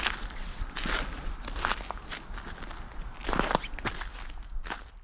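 Footsteps of a person walking on a forest path of dead leaves and thin snow, a step roughly every half second to second, over a steady low rumble. A sharp knock comes just before the end.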